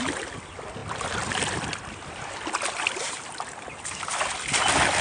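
Shallow river water running and sloshing, with a louder rush of splashing water about five seconds in.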